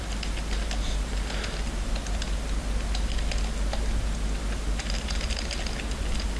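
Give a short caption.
Typing on a computer keyboard: a fast, irregular run of keystroke clicks, over a constant low electrical hum.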